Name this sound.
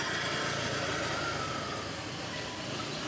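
engine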